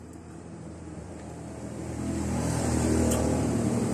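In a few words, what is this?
vehicle engine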